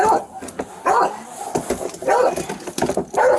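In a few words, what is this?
dog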